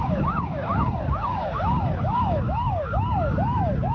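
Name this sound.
siren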